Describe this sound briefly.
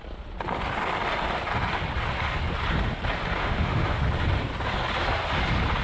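Wind rushing over the camera microphone together with skis hissing and scraping over packed snow during a run.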